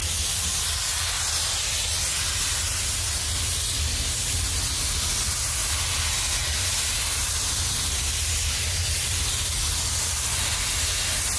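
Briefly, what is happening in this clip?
Gravity-feed spray gun hissing steadily as compressed air atomises paint onto a camper van's body panel, with a steady low hum beneath.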